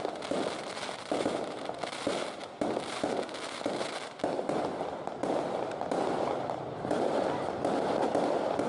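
Fireworks and firecrackers going off: sharp, irregular bangs several times a second over a continuous dense crackle.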